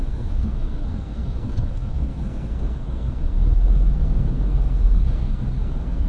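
Steady low rumble of a car driving in city traffic, heard from inside the cabin: engine and tyre noise.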